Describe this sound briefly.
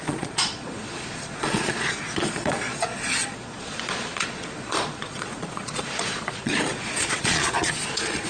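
Clear plastic packaging crinkling and rustling as it is handled and pulled out of a box, with irregular crackles and light taps.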